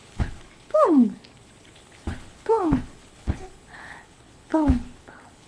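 A baby making three short squealing vocal sounds that fall in pitch, about a half, two and a half and four and a half seconds in. Between and under them come a few soft thumps.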